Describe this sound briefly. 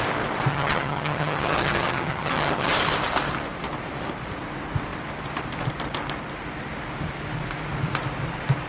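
Windstorm noise.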